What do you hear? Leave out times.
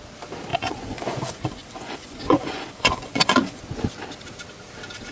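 Scattered light clicks and knocks of a VAZ 8-valve engine's intake manifold being worked by hand down over the cylinder-head studs.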